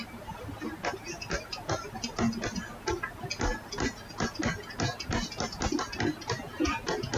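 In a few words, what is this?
stylus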